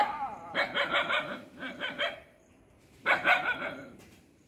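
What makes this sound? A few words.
dog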